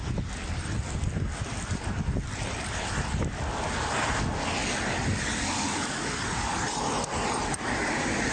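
Wind buffeting a phone's microphone in a low rumble, over the steady noise of road traffic that swells about halfway through.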